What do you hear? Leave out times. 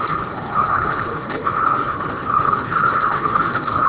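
Insects chirping steadily in a pulsing rhythm.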